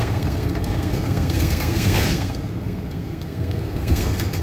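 Steady low vehicle rumble heard from inside a paratransit bus, with a brief swell of rushing noise about two seconds in.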